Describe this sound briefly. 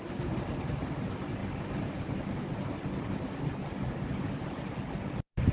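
Steady rain falling, an even rushing hiss.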